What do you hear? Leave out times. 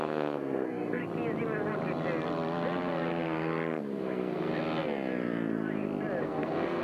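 Several grasstrack solo racing motorcycles at full race, their engines rising and falling in pitch over and over as the riders shut off into the bends and power out of them.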